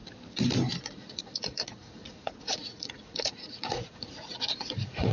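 Hands handling a shrink-wrapped cardboard phone box: scattered light clicks, taps and crinkles of the plastic wrap, with a louder knock just before half a second in and another near the end.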